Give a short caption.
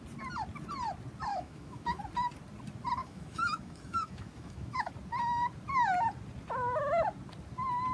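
Four-week-old dachshund puppies whining.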